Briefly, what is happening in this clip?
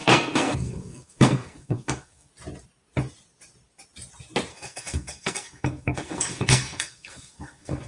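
Irregular clicks, knocks and scrapes of an American Tactical Omni Hybrid AR pistol being taken apart by hand. The upper receiver comes off the polymer lower receiver, and parts are handled and set down on a table.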